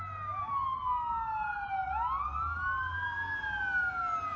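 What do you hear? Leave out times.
Wail sirens on fire apparatus responding, pitch rising and falling over and over, over the low rumble of the trucks' engines.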